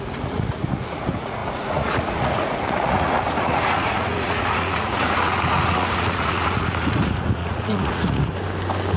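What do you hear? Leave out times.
Street ambience: a motor vehicle's engine running steadily, with wind on the microphone.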